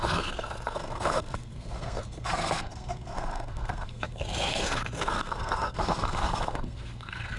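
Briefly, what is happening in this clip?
Small Ibex finger plane shaving the hard maple carve top of a Les Paul-style guitar body: a long run of short, irregular scraping strokes of the blade across the wood, over a steady low hum.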